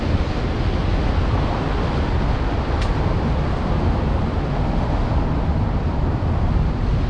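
Steady road and wind noise of a car driving, picked up by a GoPro onboard camera, with a faint tick about three seconds in.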